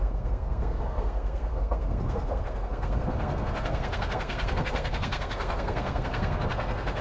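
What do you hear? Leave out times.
Vale of Rheidol narrow-gauge steam train carriages running along the line, heard from on board: a steady rumble and rattle of wheels on the rails.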